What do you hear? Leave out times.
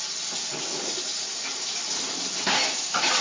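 Kitchen sink faucet running while dishes are washed, with sharp clinks and clatters of dishes.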